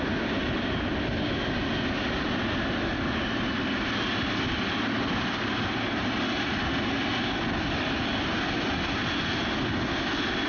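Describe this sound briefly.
Boeing 777-200F freighter's twin GE90 turbofans running at take-off thrust on the take-off roll: a loud, steady jet noise with a thin high whine over it.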